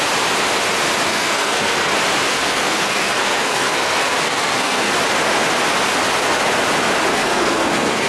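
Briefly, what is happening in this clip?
AV-8B Harrier II's Pegasus turbofan jet engine: a steady jet roar.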